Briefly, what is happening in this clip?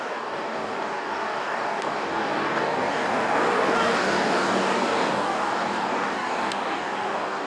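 Road traffic going by outdoors.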